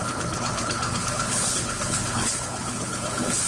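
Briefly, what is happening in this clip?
Toyota Innova engine idling steadily with the hood open, a fast even running rhythm.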